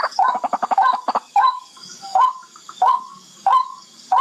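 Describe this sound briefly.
Barred rail (tikling) calling.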